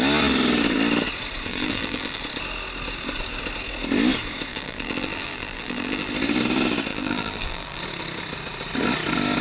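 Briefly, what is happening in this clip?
2014 KTM 250 XC-W two-stroke dirt bike engine revving up and down repeatedly under throttle, heard from the rider's helmet.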